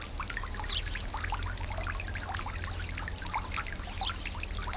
Latvia, Gārsene parish, at fountain